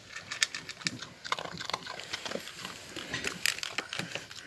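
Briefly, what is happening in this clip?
Dog crunching dry kibble from a metal bowl: a run of irregular, crisp crunches and clicks.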